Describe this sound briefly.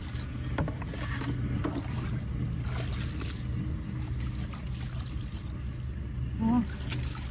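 Muddy ditch water splashing and sloshing as someone wades through it, in short irregular strokes over a steady low hum.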